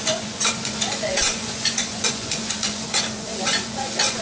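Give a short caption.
Fried rice sizzling on a teppanyaki steel griddle.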